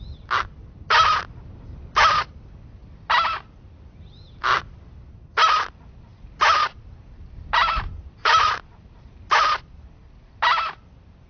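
A flock of flamingos calling: loud, harsh, goose-like honks, one roughly every second.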